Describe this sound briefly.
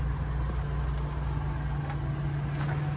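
2001 Ford F-150 engine idling steadily with a low, even hum.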